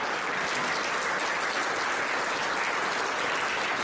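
Sustained applause from a roomful of people clapping, a dense, even patter of many hands welcoming the introduced guests.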